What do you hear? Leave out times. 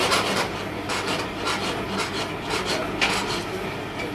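Oxy-fuel gas torch flame hissing steadily.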